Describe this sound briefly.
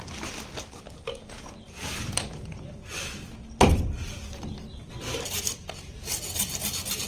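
A CPVC pipe being cut by hand with a bare hacksaw blade.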